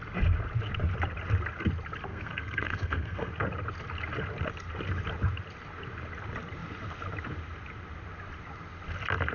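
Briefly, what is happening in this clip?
Rushing whitewater of a river rapid, with waves slapping and splashing against a kayak's hull.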